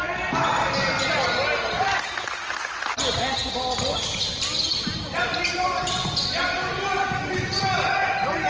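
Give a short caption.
Basketball being dribbled and bounced on a hardwood gym floor during a game, with indistinct shouting from players and spectators echoing in the large hall.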